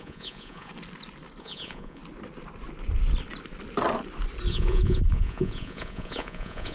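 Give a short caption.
Small birds chirping again and again throughout.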